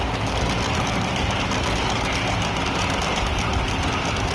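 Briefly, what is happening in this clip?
Metal wheels of a long G-scale train of loaded hopper cars rolling over outdoor track and a diamond crossing: a steady stream of rapid clicks over a low rumble.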